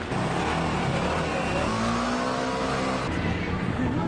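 City street traffic, with a motor vehicle's engine passing close by about halfway through, its pitch arching up and back down.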